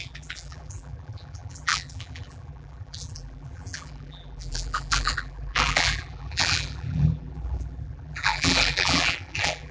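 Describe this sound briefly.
Hard plastic toy jets and action figures being picked up and set down on a tabletop: scattered sharp clicks and knocks.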